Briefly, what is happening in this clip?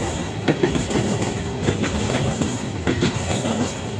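Freight train wagons rolling past close by, their wheels clattering on the rails with irregular sharp clicks over a steady rumble.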